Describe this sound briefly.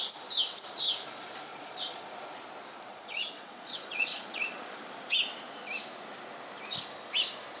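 Small songbirds chirping.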